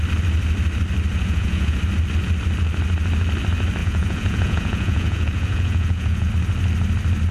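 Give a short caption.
Helicopter rotor and engine running steadily in flight, a loud, unbroken low drone picked up by the camera on board.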